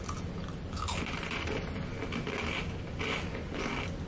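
Ring-shaped, crunchy pea-based Peatos chips being bitten and chewed: a run of irregular crisp crunches.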